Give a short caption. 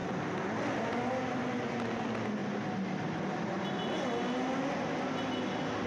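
Several motorcycle engines revving together in a tunnel, their pitches rising and falling over one another.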